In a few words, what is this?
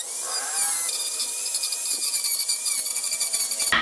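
chisel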